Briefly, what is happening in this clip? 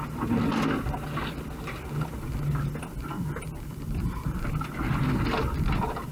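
UAZ 2206 van driving slowly over a rough, muddy forest track, heard from inside the cab: a steady low engine drone with the body knocking and rattling over bumps.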